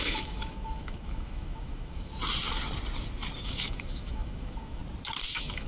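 Dry leaf litter rustling and crunching in a few short bursts as it is handled, with a sharp cluster of crackles about four and a half seconds in.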